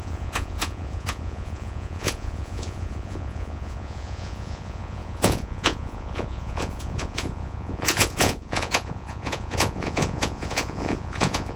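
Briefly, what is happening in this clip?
Volkswagen Bus engine running with a steady low rumble heard inside the cabin.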